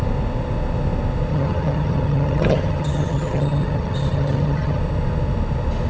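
Alstom Coradia Nordic (SL X60) electric commuter train standing at the platform with a steady electrical and ventilation hum. About two seconds in, its sliding passenger door closes with a sharp thud, followed by faint high-pitched sounds over the next second or so.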